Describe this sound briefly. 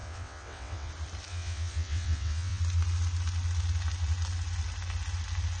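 Chicken and onions sizzling on a hot marble slab over charcoal embers: a steady frying hiss.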